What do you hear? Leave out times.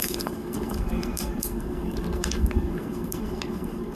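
Foil trading-card pack wrapper crinkling and a stack of cards being handled and set down, in irregular sharp crackles and taps over a faint steady hum.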